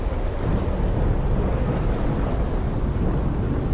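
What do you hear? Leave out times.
Thunderstorm: steady heavy rain with a continuous low thunder rumble underneath.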